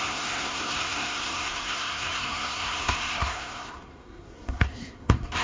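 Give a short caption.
Electric screwdriver backing out laptop case screws.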